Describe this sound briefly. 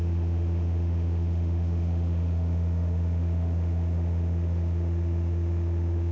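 Seaplane's propeller engines droning steadily in cruise, heard from inside the cabin: a loud, unchanging deep hum with a few steady higher tones above it.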